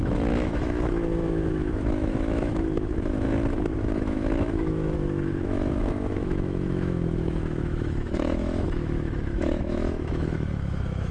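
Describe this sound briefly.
Dirt bike engine revving up and down over and over, its pitch rising and falling with the throttle as the bike is held up in a wheelie.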